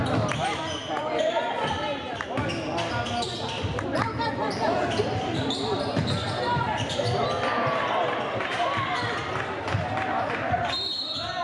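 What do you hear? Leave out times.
A basketball dribbled and bouncing on a hardwood gym floor, repeated sharp bounces, with players and spectators calling out, all echoing in the large hall.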